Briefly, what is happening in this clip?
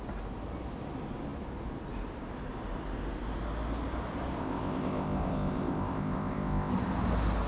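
Road traffic passing along a town-centre street.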